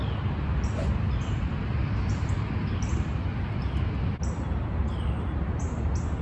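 Open-air ambience: faint, high, short bird chirps every second or so over a steady low rumble.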